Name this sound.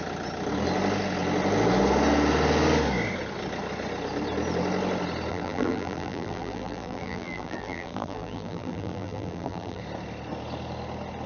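motorhome engine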